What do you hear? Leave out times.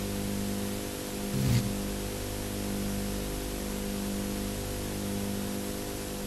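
Steady hiss and mains hum.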